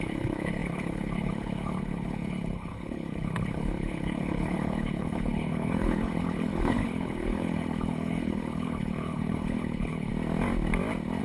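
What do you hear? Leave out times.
Dirt bike engine running under throttle, its revs rising and falling on a trail ride, with chassis clatter.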